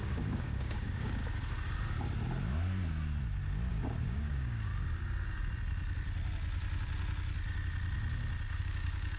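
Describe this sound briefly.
BMW GS adventure motorcycle's engine running while riding slowly up a dirt trail.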